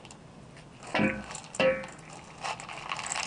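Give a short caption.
A knife cutting up a raw whole chicken, with scattered crunches and sharp clicks as skin and joints give way.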